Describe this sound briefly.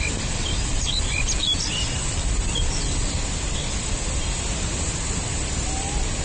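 A steady, high-pitched drone of insects such as crickets.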